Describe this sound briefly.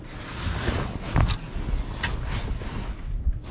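Wind rumbling on the microphone over a steady hiss of wind and water, with a few light clicks from the spinning rod and reel being handled.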